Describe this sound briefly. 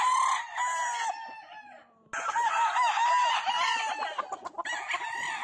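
Gamefowl roosters crowing, one crow after another with short breaks, several birds overlapping at times.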